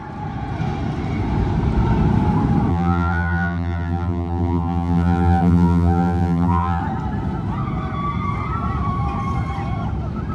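A Vekoma Boomerang steel roller coaster train running through its inversions: a loud low rumble of wheels on track that swells twice as it passes. Wavering higher tones and riders' voices rise above it.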